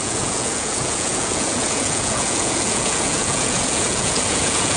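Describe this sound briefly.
Many streams of water pouring from a long row of metal bull-head spouts set in a stone wall and splashing below.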